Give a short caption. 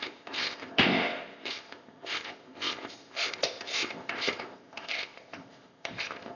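Hand socket ratchet working a nut or bolt.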